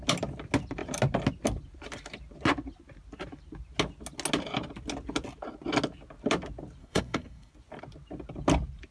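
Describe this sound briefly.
Metal hand tools clinking and clattering.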